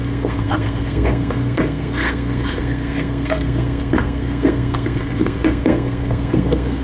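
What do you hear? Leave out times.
A small tool scraping and ticking against the inside of a camera's metal lens-mount ring as dried, migrated grease is cleaned out of its grooves: faint rubbing broken by a few sharp little clicks.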